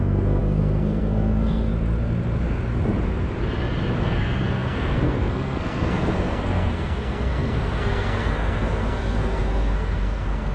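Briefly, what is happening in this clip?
Street traffic.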